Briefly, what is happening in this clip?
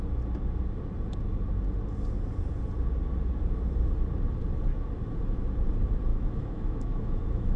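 Car being driven, heard from inside the cabin.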